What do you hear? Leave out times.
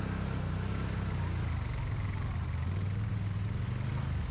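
Can-Am Outlander 1000 ATV's V-twin engine running under way, its pitch rising and falling as the throttle is worked.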